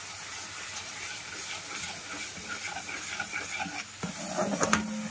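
Milk sizzling and hissing in a hot pan of butter-and-flour roux as it is stirred with a metal perforated spoon. A few sharp scrapes or clinks of the spoon come about four and a half seconds in.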